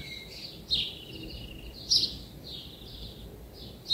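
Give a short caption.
Birds singing.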